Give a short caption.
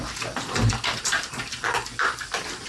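A group of young pigs eating moist feed at a trough, with continuous irregular wet chomping, smacking and slurping.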